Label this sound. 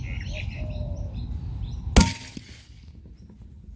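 rifle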